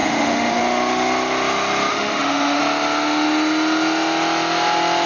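A Rover SD1's 4.3-litre Rover V8 is at full throttle on a rolling road, its revs climbing slowly and steadily through a power run towards 5,000 rpm. The fuel pressure has been raised to richen a lean mixture.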